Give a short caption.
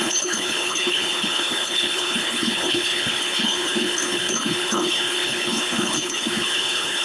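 Electric hand mixer running steadily, its beaters whipping cream and melted chocolate into chocolate cream in a glass bowl.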